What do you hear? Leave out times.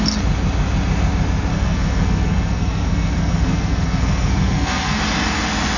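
Heavy diesel machinery running steadily with a low hum.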